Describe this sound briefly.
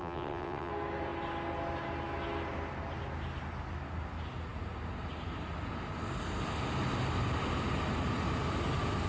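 CSX GE diesel freight locomotive approaching, its engine rumble growing steadily louder.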